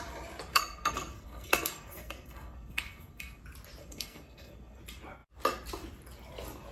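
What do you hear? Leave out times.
Spoons and chopsticks clinking and scraping against bowls and a pot while people eat.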